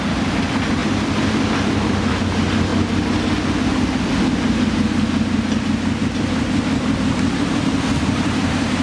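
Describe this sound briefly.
A Ford Mustang's engine runs at low speed as the car rolls slowly past in traffic.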